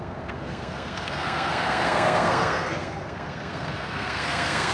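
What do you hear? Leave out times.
A car passes close by on the road.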